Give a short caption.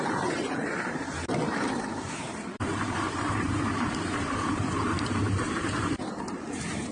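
Skateboard wheels rolling fast on concrete: a loud, steady rolling rumble that jumps abruptly in level several times.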